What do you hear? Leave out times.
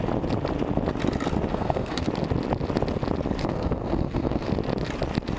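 Wind rushing over the microphone of a bike-mounted camera.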